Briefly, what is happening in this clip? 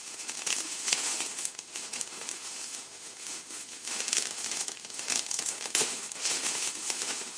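Plastic cellophane wrapping on an Easter basket crinkling and tearing as it is pulled off by hand, a busy, irregular crackle.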